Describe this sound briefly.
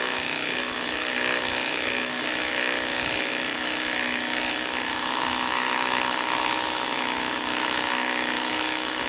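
DeWalt 3/8-inch cordless impact wrench hammering steadily as it drives a six-inch lag screw into a tree stump.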